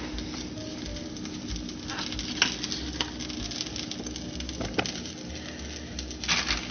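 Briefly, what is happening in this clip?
Tortilla quesadilla frying in a nonstick skillet over a gas burner: a steady sizzle, broken by scattered sharp clicks and scrapes. The first and loudest come as a spatula turns the quesadilla in the pan.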